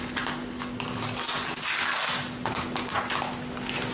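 Sticker packet being torn open by hand, its thin wrapper crinkling and ripping in several short rasping bursts, the longest about one and a half seconds in.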